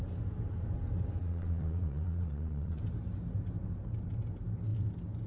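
Steady low rumble of a moving car's engine and tyres, heard from inside the cabin.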